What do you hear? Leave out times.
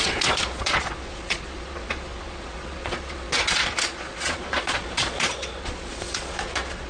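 Hands handling plastic bags of LEGO pieces and their packaging, making an irregular run of sharp clicks and crinkles. The sounds come in two clusters.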